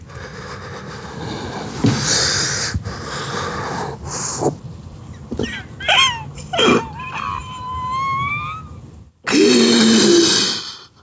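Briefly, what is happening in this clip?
A man crying: ragged, wheezing sobs and gasping breaths come in waves.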